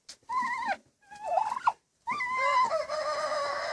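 Domestic turkey hens calling while squabbling: two short calls in the first two seconds, then a longer call from about halfway through that drops in pitch and carries on.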